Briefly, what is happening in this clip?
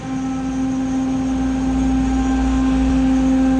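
CNC milling machine's spindle cutting a metal plate with an end mill.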